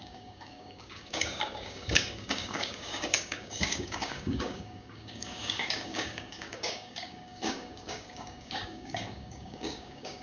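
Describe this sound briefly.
A boxer and a pit bull licking ice cream off a metal teaspoon, with quiet, irregular wet smacks and clicks of tongue and lips.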